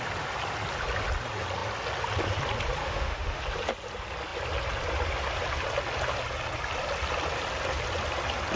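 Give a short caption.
A forest creek running steadily over rocks, with a low rumble underneath.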